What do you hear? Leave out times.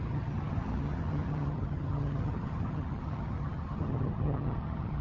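City street ambience: a steady low traffic hum.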